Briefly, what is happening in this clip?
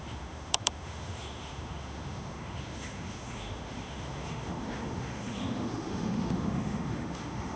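Outdoor ambience with scattered bird chirps over a steady low background rumble.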